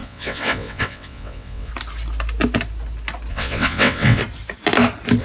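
Hard plastic parts of a Dyson DC41 vacuum's cyclone assembly clicking and knocking as they are fitted together. The clicks come faster in the last second and a half and end in a sharp snap as a clip latches shut.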